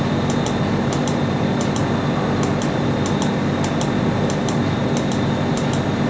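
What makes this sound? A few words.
ticking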